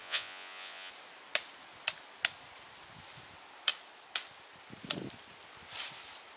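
Sharp snapping cracks of dry twigs and vines being hacked and broken in undergrowth, about nine irregular strikes with a short rustle of leaves about five seconds in.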